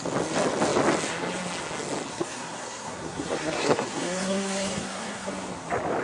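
Propeller and motor of a 2.2 m Yak 54 radio-controlled aerobatic plane in flight, a drone that rises and falls in pitch as it manoeuvres. Wind gusts buffet the microphone, loudest about one second and four seconds in.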